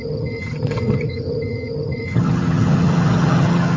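Road and engine noise of a car: a low rumble with a steady tone and short repeated beeps over it, then about two seconds in an abrupt cut to a louder, deeper steady drone.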